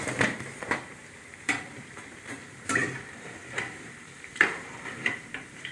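Freshly fried potato pakoras giving irregular sharp crisp clicks and crackles, about one or two a second, as they are set down on paper and handled. The crackle shows how crisp their gram-flour and rice-flour coating has fried.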